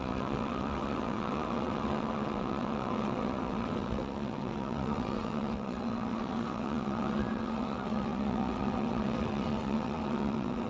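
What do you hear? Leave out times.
Steady engine and road noise inside a vehicle cruising at highway speed, with a constant low hum.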